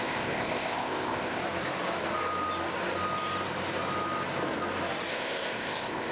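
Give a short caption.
Liebherr R 944 C tunnel excavator working at the rock face: a loud, steady machine rumble with a low hum.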